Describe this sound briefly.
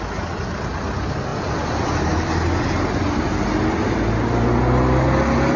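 Morbark Tornado 15 wood chipper's engine running.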